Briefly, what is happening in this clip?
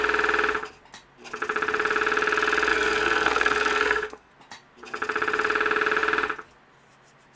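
Scroll saw running with its blade going up and down while a thin strip of wood is held lightly against it to shave off bumps.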